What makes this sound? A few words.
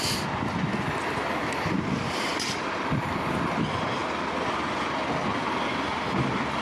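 fire engine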